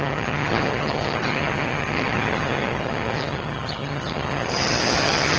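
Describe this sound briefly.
Small battery-powered RC airplane in flight: its electric motor and propeller whine over a steady rush of air.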